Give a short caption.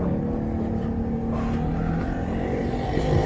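German shepherd puppy panting as it bites and tugs on a cloth, with scattered short clicks and scuffs.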